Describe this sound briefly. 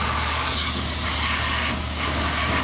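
Pressure-pot sandblaster blasting crushed recycled-glass abrasive against the rusty underside and frame of a pickup truck to knock off loose rust.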